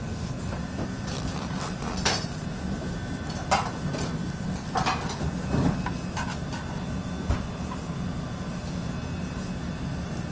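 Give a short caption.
Bakery kitchen sound: a steady machine hum with scattered knocks and clatter of pans and utensils.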